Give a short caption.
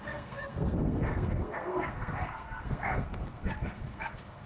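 Small Japanese Chin dogs barking and yipping at play, with many short high-pitched barks scattered through.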